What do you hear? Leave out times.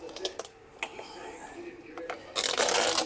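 Clicks, rustling and scraping of hands working at plastic bumper fixings behind a car's front bumper.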